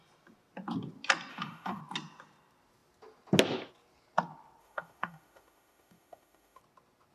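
Cooling fan being pried and worked off the shaft end of a 7.5 hp induction motor: a cluster of knocks and metal clanks, some with a short ring, then one sharp knock about three and a half seconds in, and light clicks and taps after it as the fan slides off the shaft.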